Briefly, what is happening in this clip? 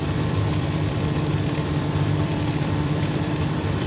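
MCW Metrobus double-decker bus engine running steadily, heard from on board.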